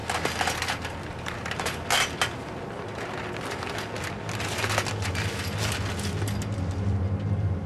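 Irregular clicks, rattles and rustles through most of the stretch, with a low steady hum building up over the second half.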